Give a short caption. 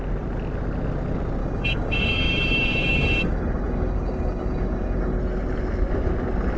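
Fat-tire electric bike rolling downhill over stony gravel, with steady wind noise and tyre rumble.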